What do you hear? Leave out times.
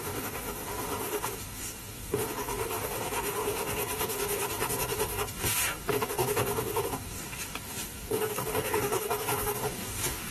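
White coloured pencil scratching faintly over toothy mixed media paper in very small circles, broken by a few brief pauses as the pencil lifts.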